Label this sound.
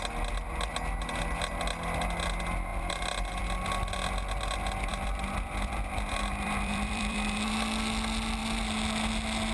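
car engine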